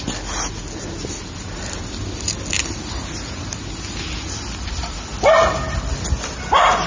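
A puppy giving short, high-pitched play barks, three of them starting about five and a half seconds in.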